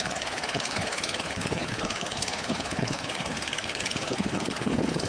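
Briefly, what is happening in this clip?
Small fishing-boat engines running steadily amid waves breaking in rough surf.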